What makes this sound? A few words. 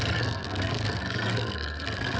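motorcycle engine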